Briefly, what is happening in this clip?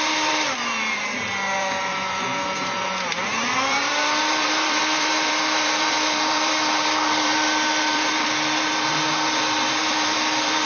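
Handheld hot air gun's blower motor switching on and spinning up to a steady whine as it blows hot air onto a hard-drive circuit board to melt the solder of its connector.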